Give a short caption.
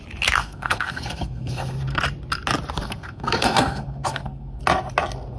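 Plastic and card packaging being handled and opened: crinkling and tearing of plastic with sharp clicks and taps.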